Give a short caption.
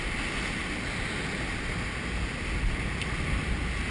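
Sea surf breaking and washing over coastal rocks, a steady churning rush, with wind on the microphone.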